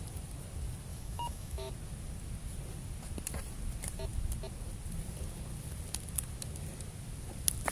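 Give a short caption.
Metal detector giving short beeps in quick clusters as its coil is held over the dug soil, which signals a metal target there.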